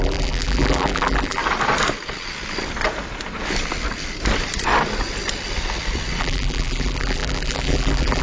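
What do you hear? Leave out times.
A mountain bike riding on a dirt trail: steady tyre and trail noise with frequent clattering over bumps, and wind rumbling on the microphone.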